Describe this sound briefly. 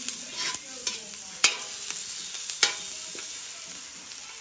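Chopped onion and garlic sizzling in hot oil in a metal wok, being sautéed until they brown.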